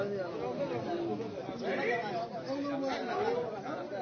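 Several people talking at once: spectators' chatter, with overlapping voices throughout.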